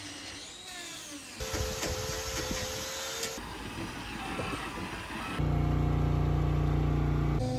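A string of short farm-machinery clips cut together every two seconds or so. A handheld power tool whines and grinds at a cow's hoof, then machinery hums steadily, from the milk tanker pumping milk out of the silos.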